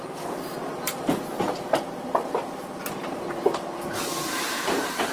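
Hankyu electric train rolling slowly into a station platform, heard from inside the leading car: scattered clicks and knocks of the wheels over rail joints and points, with a burst of hiss a little past three and a half seconds in that lasts about a second.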